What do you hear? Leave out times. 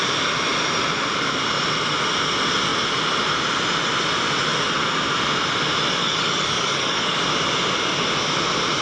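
Blue Angels F/A-18 Hornets' General Electric F404 turbofan jet engines running on the ramp after engine start.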